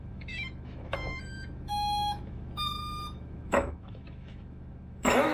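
Brushless motor's ESC playing its power-up tones through the motor windings as the lipo is connected: a quick run of short rising notes, then two longer steady beeps about a second apart, signalling that it has started and armed. A click follows, and near the end a louder sound sweeps down in pitch.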